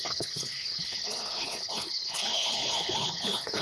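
Crickets chirring steadily in a high band on a night outdoors. A fainter wavering sound that rises and falls joins it in the second half.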